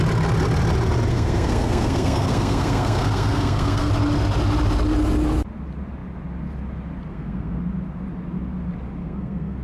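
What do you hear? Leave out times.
Class 37 diesel-electric locomotive passing close under power, its English Electric V12 diesel engine loud with a steady low tone over wheel and rail noise.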